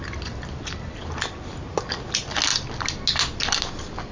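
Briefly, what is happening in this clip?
Close-up chewing of sea snail meat (spotted babylon and garlic snails in butter sauce), wet chewing and smacking with many sharp irregular mouth clicks.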